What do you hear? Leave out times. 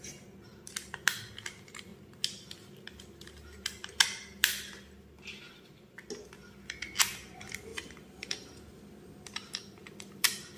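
Light clicks, taps and plastic rattles from a plastic bayonet lamp holder being handled as wires are fitted and its terminal screw is turned with a small screwdriver.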